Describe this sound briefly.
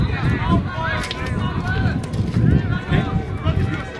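Many high children's voices shouting and calling over one another during play, with a few short, sharp knocks among them.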